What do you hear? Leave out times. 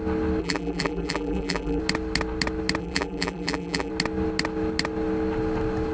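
Computer mouse clicking.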